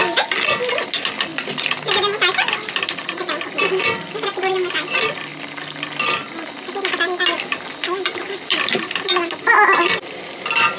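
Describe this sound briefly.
A metal spoon stirring a thick beef stew in a stainless-steel pot, with irregular clinks and scrapes against the pot throughout and the wet sound of the stew being turned over.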